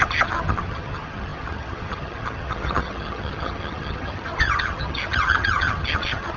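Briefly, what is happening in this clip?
Bengalese finch (society finch) calling in runs of short, sharp chattering notes that repeat in clusters.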